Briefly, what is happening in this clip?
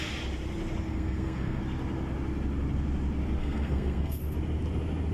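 Truck engine running steadily with a low drone, heard from inside the cab.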